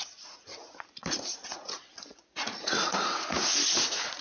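Handling noise of sticker sheets: several light clicks and knocks, then a longer rustle of sheets sliding and being moved from about two and a half seconds in to near the end.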